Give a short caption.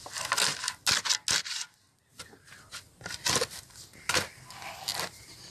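Steel spade being driven into grassy, rooty soil with a boot and levered over.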